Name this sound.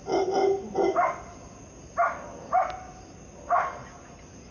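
animal barks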